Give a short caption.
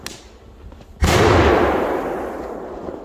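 Large ball-shaped firecracker (a 'quadroboom') going off at a distance.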